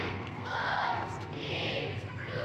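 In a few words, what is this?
children shouting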